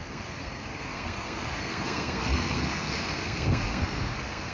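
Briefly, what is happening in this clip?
Small waves washing in on a rocky shore.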